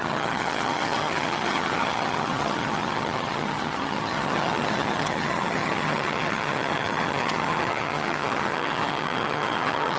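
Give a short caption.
New Flyer E40LFR electric trolleybus driving on overhead-wire power over steady road noise, its traction motor whine slowly falling in pitch as it slows into the stop.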